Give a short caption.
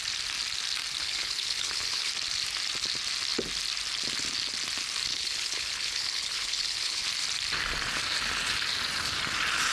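A thick wagyu steak sizzling steadily in a skillet over a wood fire, with a few sharp pops along the way.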